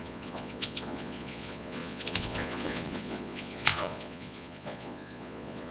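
A few scattered clicks from a computer keyboard and small clinks on a desk over a steady room hiss, with a short cluster about two and a half seconds in and one sharper, ringing click about four seconds in.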